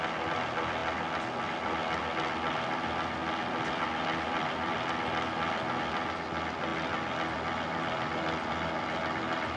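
Electric noodle-cutting machine running with a steady hum, its grooved cutter rollers slicing a sheet of noodle dough into strands.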